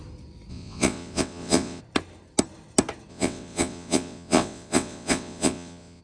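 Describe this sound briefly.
Hammer striking a steel punch against a ground-through lug nut and stud on a wheel hub, driving them out.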